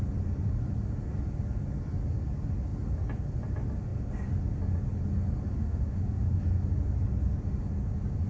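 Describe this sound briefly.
Container ship under way at sea.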